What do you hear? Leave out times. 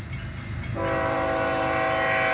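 BNSF diesel freight locomotive sounding its horn in the grade-crossing pattern: two long blasts, one short and a final long one.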